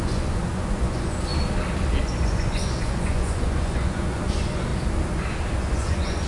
St. Barbara-Klinik Hamm-Heessen, Am Heessener Wald, Hamm, Germany - In the garden of St Barbara
… siting on a bench in the garden of the hospital; right on the edge of the forest; early evening, light is getting dim; an eerie mix of hums from the near by hospital, high flying planes, evening birds and voices in the garden…
… auf einer Bank im Garten des Krankenhauses sitzed; ganz am Rand des Heessener Waldes; Spätsommerabend; Licht schwindet und Geräusche werden lauter; elektrisches Summen der Klinkgebäude, mischt sich unheimlich mit anderen Klängen…